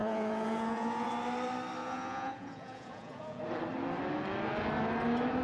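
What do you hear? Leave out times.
Several autocross race car engines racing together, their pitches rising and falling through revving and gear changes.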